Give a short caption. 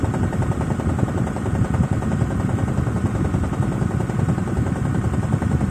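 Modified Miele toy washing machine running: its small electric motor hums steadily under a continuous fast, irregular rattle from the drive and drum.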